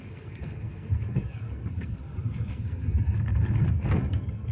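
Car driving on a wet road, heard from inside the cabin: a low engine and tyre rumble that grows louder about three seconds in.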